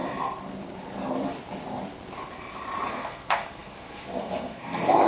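Two small dogs play-growling at each other while tugging at a toy, in irregular bursts that are loudest near the end. A single sharp click sounds about three seconds in.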